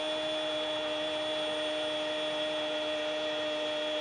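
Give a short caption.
A loud, steady horn-like tone: one held note with rich overtones, unchanging in pitch throughout.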